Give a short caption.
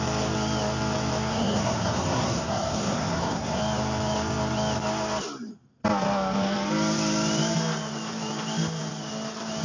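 Mitsubishi brush cutter engine running at high speed while its nylon line head cuts grass, the engine note wavering as the line meets the grass.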